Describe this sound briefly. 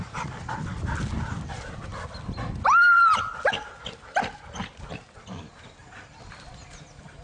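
Hunting hounds giving voice.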